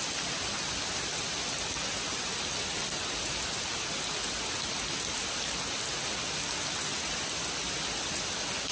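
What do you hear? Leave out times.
Steady rain falling on a pond and the surrounding trees, with scattered sharp ticks of nearby drops.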